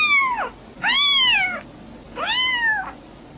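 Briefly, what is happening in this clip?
A very young kitten, between ten days and a month old, meowing over and over.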